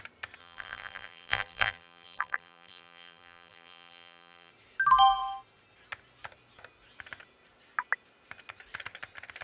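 Computer keyboard typing in short bursts of clicks. About four and a half seconds in, a loud instant-messenger alert chime plays, a quick run of tones stepping down in pitch, as a new chat message arrives.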